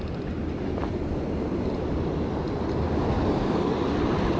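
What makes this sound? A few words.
wind and surf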